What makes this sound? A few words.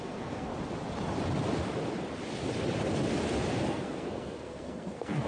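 sea waves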